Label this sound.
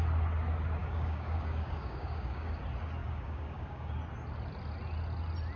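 birds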